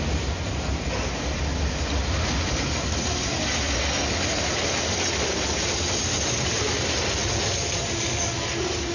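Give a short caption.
TasRail freight train's container-laden flat wagons rolling past at close range: a continuous heavy rumble of wheels and bogies, with clicking over the rail joints.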